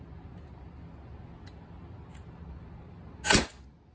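Umarex HDR68 .68-calibre less-lethal marker, converted to high-pressure air with a 17-inch barrel, firing one shot near the end: a single sharp pneumatic pop lasting a fraction of a second. Two faint clicks come before it.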